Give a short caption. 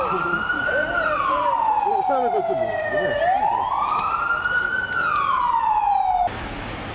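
A vehicle siren wailing.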